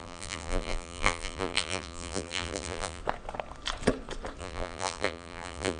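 A person chewing food close to a clip-on microphone: irregular quick clicks and crunches of biting and chewing, several a second.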